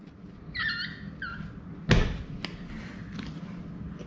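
A child's brief high-pitched giggle about a second in, then a single sharp thud just after two seconds, followed by a few faint clicks.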